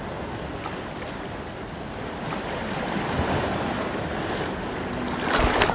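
Ocean waves surging and washing over rocks, with wind buffeting the microphone, growing steadily louder; about five and a half seconds in comes a louder burst of rushing water.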